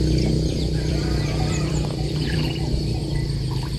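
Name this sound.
boat motor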